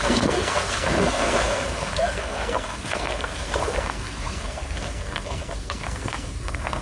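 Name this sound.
water splashing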